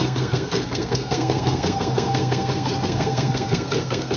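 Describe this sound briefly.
Elnoss embroidery machine stitching at speed, a fast even run of needle strokes, on a test run after its rotary hook mechanism was cleaned and refitted.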